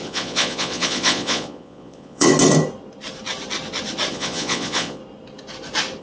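Orange peel being zested on a fine rasp grater: quick runs of faint scratchy strokes. About two seconds in there is one louder stroke that rings briefly. Near the end a single stroke follows on its own.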